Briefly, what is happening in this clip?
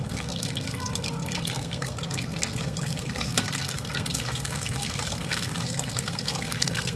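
Chicken wings deep-frying in a pot of hot oil.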